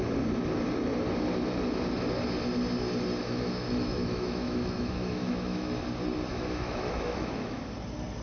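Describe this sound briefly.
Twin-turboprop floatplane's engines and propellers running as it taxis on the water.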